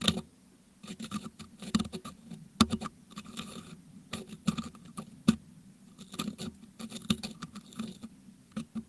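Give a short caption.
Metal dental hook scraping and picking crushed meringue out of a Blue Yeti microphone's metal grille, picked up by that microphone: a dense run of small scratches and crackly clicks.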